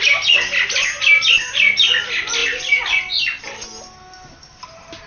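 Heavy ghungroo anklets, clusters of small metal bells, jingling with each step of a walk in a quick, steady rhythm of several shakes a second. The jingling fades out about three and a half seconds in.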